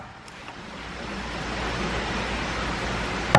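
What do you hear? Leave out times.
Wood being chopped with a bladed tool.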